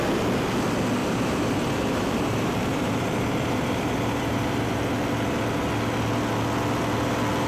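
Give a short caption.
Donzi ZR go-fast powerboat engines running hard at high speed over a rush of water.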